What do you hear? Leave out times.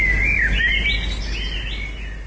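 Birds singing.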